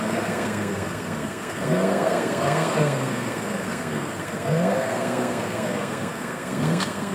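Off-road 4x4's engine revving in repeated bursts, each one rising in pitch, as the vehicle tries to climb out of deep swamp mud where it is stuck. A single sharp click near the end.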